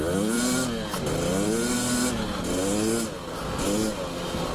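Husqvarna TE300i's two-stroke single-cylinder engine revving up and dropping back again and again while being ridden, its pitch rising and falling about once a second.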